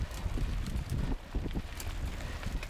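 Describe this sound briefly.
Wind buffeting a handlebar-mounted action camera's microphone on a mountain bike riding a dirt trail, a steady low rumble mixed with tyre and frame noise.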